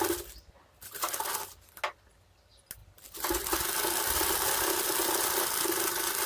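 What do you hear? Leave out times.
Domestic sewing machine stitching lace onto a blouse sleeve: two short bursts of stitching.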